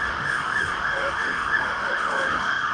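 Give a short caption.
Emergency vehicle siren switching from a slow falling wail to a fast yelp, its pitch rising and falling rapidly over and over.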